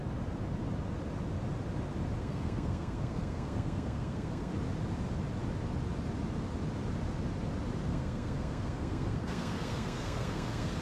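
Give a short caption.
Steady rush of a river flowing over rocks: an even, unbroken water noise.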